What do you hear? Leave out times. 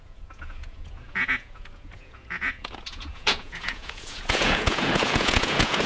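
Ducks quacking.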